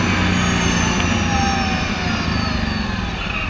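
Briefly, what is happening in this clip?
ATV engine heard from on board, running steadily at road speed.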